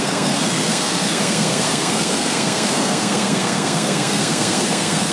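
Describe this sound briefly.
Steady, even din of a running bottling line for PET juice bottles, with conveyor and machinery noise blended into one hiss-like wash with no distinct clicks or rhythm.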